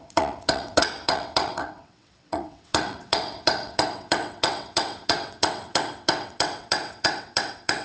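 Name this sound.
hammering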